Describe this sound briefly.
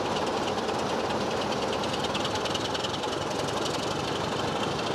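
Diesel engines of two vintage British Rail locomotives, among them the Class 44 'Peak' D8 Penyghent, running steadily as they move with a rake of coaches.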